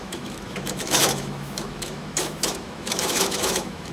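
Plastic toy gears on a play board clattering and clicking as they are handled and pressed on, in several short bursts.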